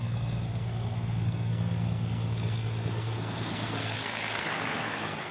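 Semi-trailer truck's diesel engine running with a steady low drone, and a rush of tyre and wind noise that swells about three and a half seconds in as a truck and trailer pass close by.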